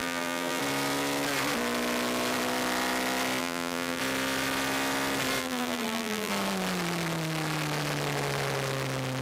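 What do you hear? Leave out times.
Engine of a Volkswagen-engined Dallara 392 Formula 3 car under hard acceleration, heard from the cockpit: the pitch climbs through each gear and drops sharply at every upshift.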